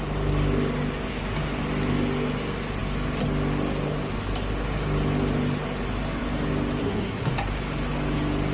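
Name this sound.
deep fryer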